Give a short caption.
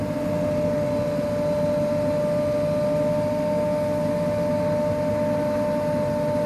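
JCB 3DX Super backhoe loader's diesel engine and hydraulics running, a steady whine whose pitch wavers and dips as the backhoe arm takes load.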